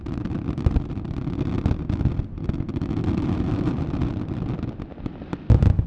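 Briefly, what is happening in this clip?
Fireworks finale: a continuous barrage of shells bursting in rapid succession.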